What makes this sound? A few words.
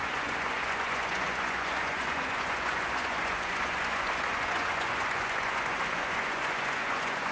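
applause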